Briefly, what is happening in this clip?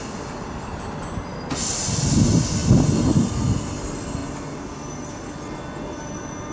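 Class 319 electric multiple unit moving slowly out of the platform.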